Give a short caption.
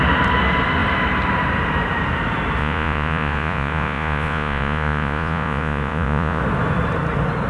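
Jet engines of an Airbus airliner running at low power on the ground.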